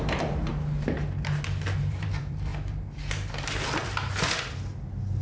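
A horror soundtrack of irregular rattling and scraping noises over a low, steady droning hum. The rattling is densest and loudest about three and a half to four and a half seconds in, then fades.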